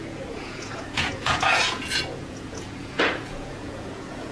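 A spoon knocking and scraping against a small glass jar as thick turmeric paste is spooned into it: a few sharp clinks about a second in, the loudest with a short scrape, and another knock about three seconds in.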